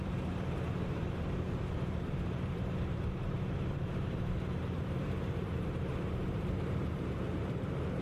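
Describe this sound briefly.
Combine harvester running while threshing barley, with a tractor engine running alongside: a steady low engine drone over an even mechanical noise.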